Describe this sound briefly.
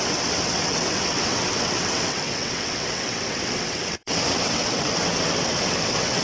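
Flash-flood water rushing over the rocky rapids of a waterfall stream.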